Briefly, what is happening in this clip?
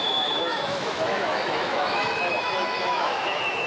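Busy indoor volleyball gym: many voices chattering and calling out, volleyballs bouncing and being hit, and short high squeaks, all blended into one continuous echoing din.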